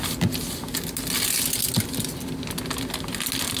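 Plastic poly mailer crinkling irregularly as it is folded flat by hand around a garment for shipping.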